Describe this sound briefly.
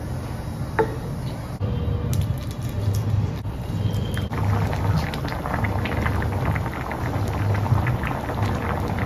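Thick tteokbokki sauce simmering in a frying pan, bubbling and popping in many small crackles.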